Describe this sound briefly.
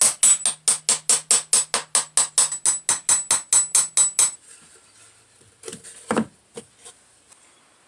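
Small metal spoon scraping and rubbing over packed oil-bonded molding sand around a pattern.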